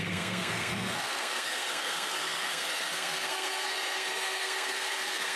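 Corded reciprocating saw running, its blade cutting through a wooden wall stud: a steady, loud rasping whine, rougher and heavier in the first second as the blade bites into the wood.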